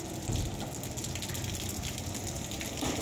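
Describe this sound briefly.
Steady rushing noise.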